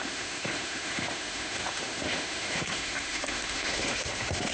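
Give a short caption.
Shallow water splashing and sloshing around an inflatable boat and a wading dog.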